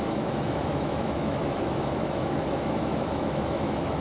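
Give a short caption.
A vehicle on the move: a steady low engine hum and road noise.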